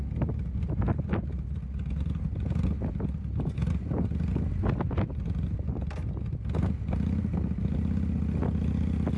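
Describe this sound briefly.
1998 Harley-Davidson Softail Fat Boy's Evolution V-twin running steadily at idle.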